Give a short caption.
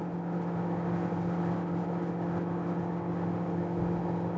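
Panasonic inverter microwave oven running: a faint, steady low hum.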